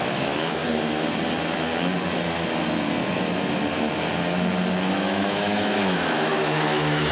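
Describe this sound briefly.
Several speedway motorcycles revving at the starting gate, engine pitches rising and falling.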